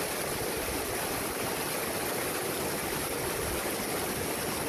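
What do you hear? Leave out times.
Fast mountain river rushing through rapids over boulders, a steady rush of churning water.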